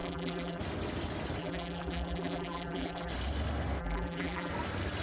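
Engine of a 1975 Ford Camper Special pickup running at low speed with a steady low rumble while the truck rolls slowly, with voices in the background.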